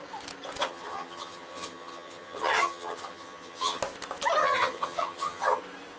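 High-pitched young voices giving short, excited squeals and cries several times, with light clicks of playing cards being flipped and put down on a table.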